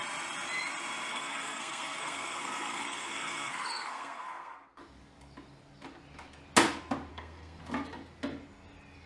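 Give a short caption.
Electric food processor puréeing onion and water. A few sharp plastic clicks and knocks come first.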